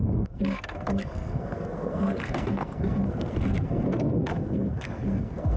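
Skateboard wheels rolling over stone paving slabs: a steady rolling noise with short clicks repeating at a fairly regular beat, and a low thump near the end.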